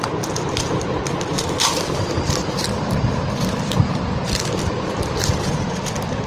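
Small hands handling a Kinder Joy plastic capsule and its wrapped toy packet: scattered small plastic clicks and wrapper crinkles, with one sharper click about one and a half seconds in, over a steady background noise.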